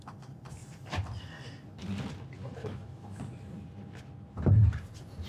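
Rustling and light knocks of bagged parts being moved about on a wooden table, then one heavy, deep thump a little over four and a half seconds in as the SolaX X1-VAST hybrid inverter is set down on the tabletop.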